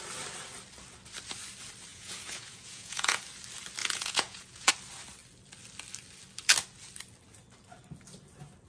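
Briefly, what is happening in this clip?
Wrapping crinkling and rustling as an item is unwrapped by hand.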